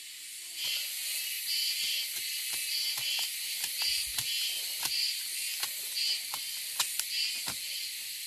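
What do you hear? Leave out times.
Steady high-pitched chorus of insects, pulsing rapidly, with scattered sharp clicks and knocks.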